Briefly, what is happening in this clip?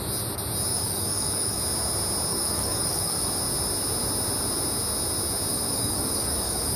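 Hieroglyphic cicada (Neocicada hieroglyphica) calling.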